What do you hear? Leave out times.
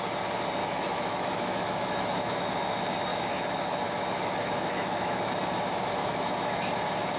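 Long Island Rail Road trains at a station platform: an M7 electric multiple unit pulling out, with a DM-30AC locomotive-hauled train arriving later. Loud, steady rumble with several high-pitched whining tones and wheel squeal that hold throughout.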